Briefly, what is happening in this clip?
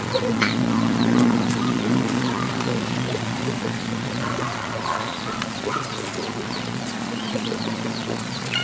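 Young chickens calling while foraging: scattered short clucks and peeps.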